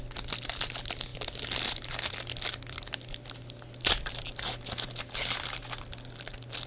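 Foil trading-card pack crinkling and tearing as hands work it open, with a sharp snap about three and a half seconds in. The wrapper resists: a pack that doesn't want to open.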